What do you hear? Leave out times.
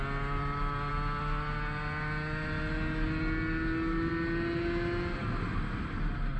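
Tomos 50 cc two-stroke racing moped engine at full race pace.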